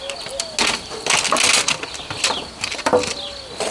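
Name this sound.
paper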